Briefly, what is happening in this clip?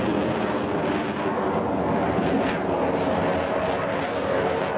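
Dassault Rafale fighter jet's engines at display power as the jet manoeuvres overhead.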